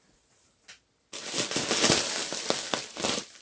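Plastic bag of polyester fiberfill crinkling and rustling as a handful of stuffing is pulled out of it. It starts about a third of the way in after a near-silent stretch and lasts about two seconds, full of small crackles.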